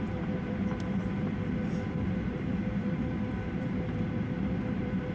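Steady cabin noise inside a Boeing 737-800: a low rumble and rushing air, with a constant whine made of several steady tones.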